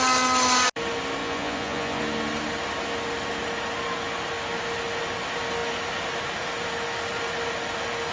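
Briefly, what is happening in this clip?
Amtrak Superliner train coming into the station.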